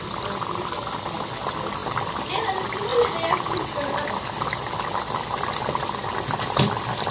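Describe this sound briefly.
Thekua dough pieces deep-frying in hot oil in a steel pan: a steady sizzle dotted with small crackles, slowly getting louder.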